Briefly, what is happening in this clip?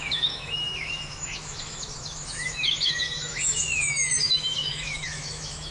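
A dense chorus of small songbirds chirping and trilling without a break, many quick high notes and short falling sweeps overlapping, over a faint steady low hum.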